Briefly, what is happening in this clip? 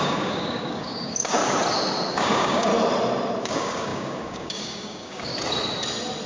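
Badminton rally.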